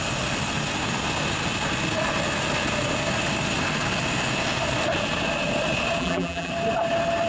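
Log band saw running and cutting through a log: a steady whirring hiss with a constant high tone. About six seconds in it gets quieter, giving way to a steady lower hum with a few sharp knocks.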